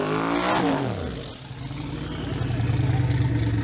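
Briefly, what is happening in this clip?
Twin-turbo Chevrolet Silverado pickup's engine revving in several quick blips.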